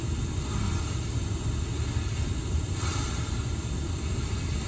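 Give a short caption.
A steady low rumble.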